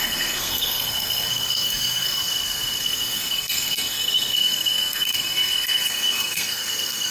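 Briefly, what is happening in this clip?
Leatherman Surge corkscrew working a wine cork out of a glass bottle: sharp metal clicks and knocks of the tool against the bottle.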